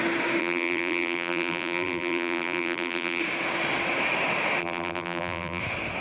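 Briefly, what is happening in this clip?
Boeing 787-10's GE turbofan engines running at taxi power: a steady jet whine over a broad rushing noise.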